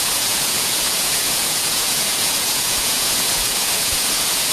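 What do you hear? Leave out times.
Waterfall: a steady, unbroken rush of falling water, a constant hiss weighted toward the high end.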